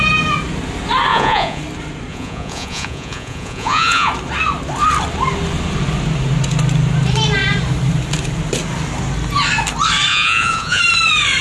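High-pitched voices calling and shouting in short bursts, loudest near the end, over a steady low hum.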